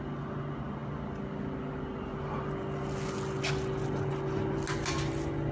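Industrial microwave batch oven running with a steady electrical hum, a hiss building from about halfway. Two sharp clicks close together about four and a half seconds in.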